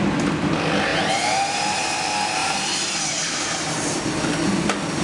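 Festool sliding mitre saw crosscutting a board: the motor spins up with a rising whine about half a second in, runs through the cut, then winds down. A sharp click near the end.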